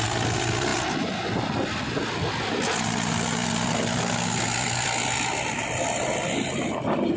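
Mahindra 475 DI tractor's four-cylinder diesel engine running steadily as it pulls a loaded trailer, heard close up over a steady rush of road and wind noise.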